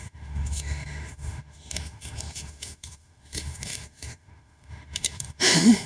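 Dense, matted palm roots rustling and crackling as gloved hands pull and tear at the root ball, in short irregular scratchy bursts, the loudest near the end.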